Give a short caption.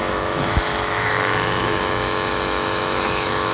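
Andis two-speed electric pet clippers with a #10 blade running with a steady hum while shaving a long-haired cat's coat.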